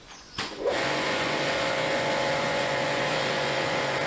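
Gocheng GC-CW130 2000-watt electric pressure washer starting up about a second in, then its motor and pump running steadily under the hiss of the high-pressure water jet.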